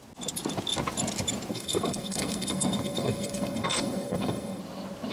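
Small metallic clicks and taps of a camera's metal mounting bracket, its screw and cable being turned over in the hands, with a sharper click about three and a half seconds in. Near the end a small hex key is put to the bracket screw.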